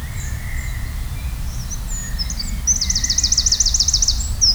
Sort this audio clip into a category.
Soundscapes > Nature